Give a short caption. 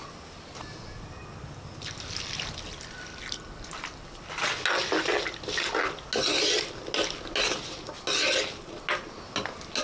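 Wooden spoon stirring chopped raw papaya and water in a clay pot, a run of scraping, knocking strokes against the pot.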